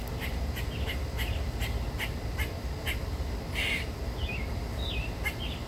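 Background birds calling: a regular run of short, high chirps about two or three a second, a harsh call about three and a half seconds in, and a few sliding chirps shortly after, over a steady low rumble.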